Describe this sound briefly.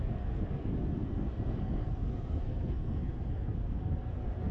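Wind rushing over a windscreen-mounted camera's microphone on a moving BMW C 400 X scooter, over the steady drone of its single-cylinder engine.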